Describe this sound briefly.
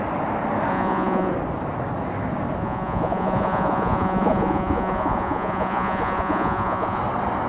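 Dual-carriageway traffic: lorries and cars passing one after another, the tyre and engine noise swelling as each vehicle goes by and easing between them.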